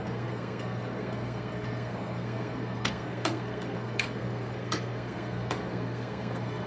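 Metal spatulas scraping and tapping on a steel rolled-ice-cream cold plate while spreading a sheet of ice cream, with about five sharp clicks in the second half. A steady low hum runs underneath.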